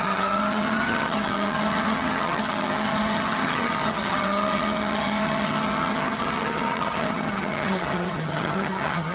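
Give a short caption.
Suzuki Swift R+ EVO rally car engine heard onboard under hard acceleration, the revs climbing and dropping back with each gear change.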